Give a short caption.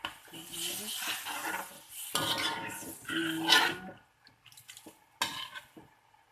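A metal ladle stirring broth in a metal wok, scraping and clinking against the pan.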